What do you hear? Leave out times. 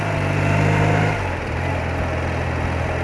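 BMW R80RT motorcycle's air-cooled flat-twin engine running under way, with wind and road noise.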